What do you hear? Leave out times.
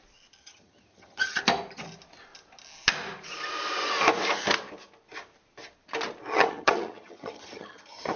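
Hand pop-rivet tool setting rivets in a sheet-metal panel: a run of sharp metallic clicks, snaps and clatters, with a few longer rasping stretches in between.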